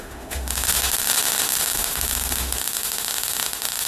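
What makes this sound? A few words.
static noise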